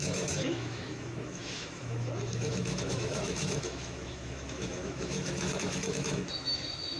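Green argan fruit rubbed on a small metal hand grater: rapid scraping strokes in three spells, at the start, about three seconds in and again about five and a half seconds in.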